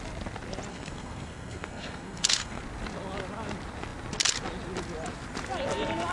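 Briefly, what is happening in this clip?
Steady outdoor noise as runners pass on a paved road, broken by about a dozen sharp, irregular snaps that are the loudest sounds.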